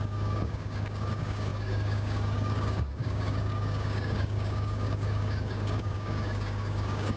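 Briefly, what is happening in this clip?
Fishing boat's inboard engine running steadily under way, heard from inside the wheelhouse as a constant low drone with a faint steady whine above it, over the hiss of wash and spray as the boat pushes through choppy sea.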